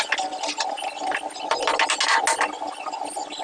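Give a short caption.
Pencil marking lines on small wooden blocks and the blocks being shifted and set down on a wooden bench.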